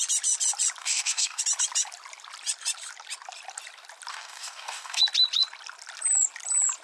Lokovec, Čepovan, Slovenia - Bird Sound Recordings (Heavy and Emotional Male Discussion)
Sound recordings of different species of birds. I caught them just in the moment, while they were having emotionally strong discussion, thanks to a lady, which had just landed to a tree, where there was a birdhouse and inside of it was nicely filled with bird food.
TASCAM DR-100 MKIII
Micro USI
The recorder and microphones were nicely placed on the window sill so that birds could be recorded at the closest possible distance.
Slovenija, 10 July 2020